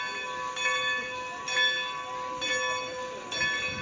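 The bell of Baldwin 2-10-0 steam locomotive No. 90 ringing, one clear strike about every second with the ring held between strikes, as the engine starts to move off. Low chuffs begin near the end.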